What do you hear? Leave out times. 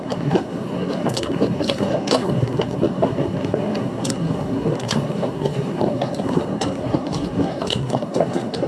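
Close-miked eating by hand: chewing and crunching of cassava fried rice (nasi goreng tiwul), with many short crisp clicks and fingers scraping the stainless steel bowl.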